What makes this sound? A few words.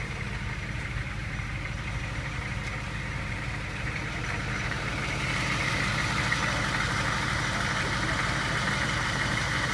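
vehicle engine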